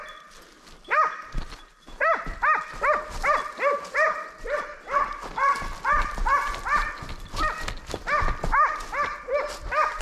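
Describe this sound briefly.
Kopay hound baying in rapid, repeated barks, a dog giving voice on a hare's trail.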